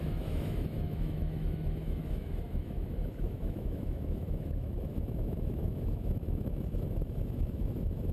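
Steady rushing wind noise on a camera microphone, loud and rumbling, from airflow over a hang glider in flight.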